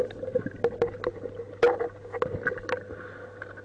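Muffled underwater sound of a swimming pool: scattered sharp clicks and knocks from bubbles and moving water over a steady hum, with the loudest knocks at the very start and just under two seconds in.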